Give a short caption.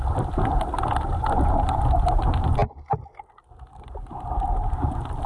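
Sea water around a camera held underwater: a steady, muffled rush and low rumble with scattered clicks.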